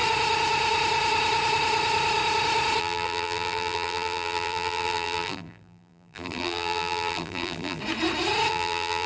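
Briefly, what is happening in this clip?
Electric starter motor of a 1980 Mercury Marine six-cylinder outboard whining steadily as the key is held.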